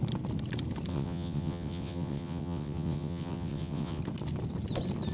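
Steady low rushing background with scattered small clicks; from about four and a half seconds in, small birds chirp in short falling notes.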